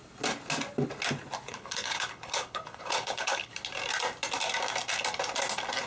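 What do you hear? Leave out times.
Handling noise: a soft rustle.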